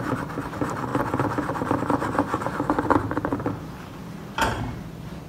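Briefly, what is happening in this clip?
A metal spoon spreading and smoothing tomato sauce over gnocchi in a glass dish.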